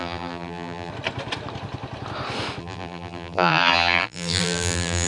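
Motorcycle engine idling low in the background. About three and a half seconds in there is a short loud burst of noise with a voice in it, then the sound breaks off abruptly at an edit.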